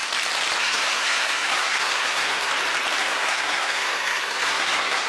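A large audience applauding, a loud, steady round of clapping that starts suddenly and keeps up without a break.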